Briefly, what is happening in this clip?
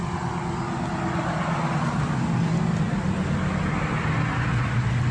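A motor vehicle running close by.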